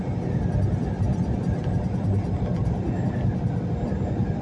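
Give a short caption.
Semi truck cruising at highway speed, heard from inside the cab: a steady low rumble of diesel engine and tyre/road noise.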